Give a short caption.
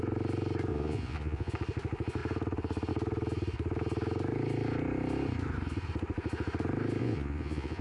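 Kawasaki KLX300's single-cylinder four-stroke engine running on a trail ride. Its pitch steps up and down several times as the throttle and gears change.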